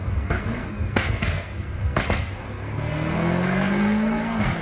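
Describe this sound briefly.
BMW M5 Competition F90's twin-turbo V8, running on downpipes, under throttle with several sharp exhaust pops.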